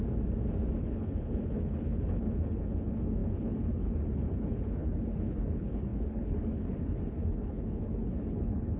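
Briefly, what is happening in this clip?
Steady road and engine noise heard inside a car's cabin while driving at road speed: a low rumble with a constant hum.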